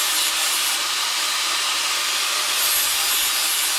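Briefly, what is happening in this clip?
Angle grinder grinding steel tubing, a loud steady hiss of disc on metal.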